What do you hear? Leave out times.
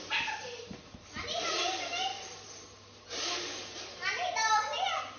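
Children talking and calling out as they play, voices coming and going throughout.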